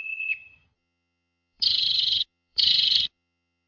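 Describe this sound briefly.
Ashy tailorbird singing.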